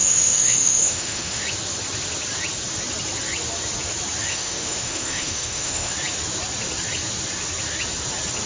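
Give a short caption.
Steady, high-pitched drone of summer insects.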